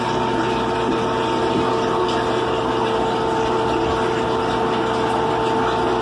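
Aquarium filter pump running: a steady watery hiss with a constant hum. Two faint knocks come about a second in.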